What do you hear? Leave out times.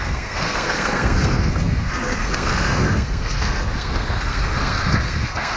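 Wind rushing over the microphone of a downhill mountain bike at speed, with the tyres running over loose dirt and short knocks and rattles from the bike over bumps.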